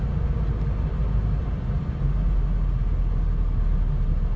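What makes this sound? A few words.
truck engine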